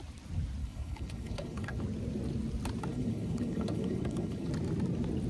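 Rain falling, with scattered drops ticking sharply close by at irregular moments over a steady low rumble.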